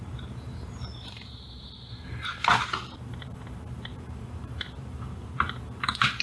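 A few faint clicks and ticks as a small electrolytic capacitor is worked loose from a circuit board by hand, the sharpest click about two and a half seconds in, over a low hum.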